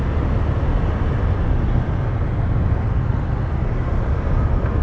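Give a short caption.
Motor scooter riding along a city road: its small engine running steadily under a constant rush of wind on the microphone, with traffic around it.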